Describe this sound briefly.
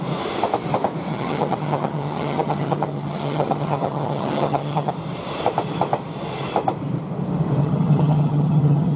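A JR West 381 series electric train passing on a steel girder bridge. Its rumble builds as it approaches.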